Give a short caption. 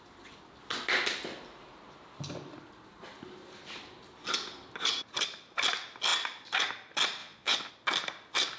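Hand pepper mill grinding.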